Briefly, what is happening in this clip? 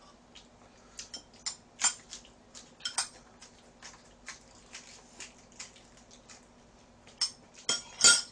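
Chopsticks and a spoon clicking and clinking against bowls and dishes during a meal.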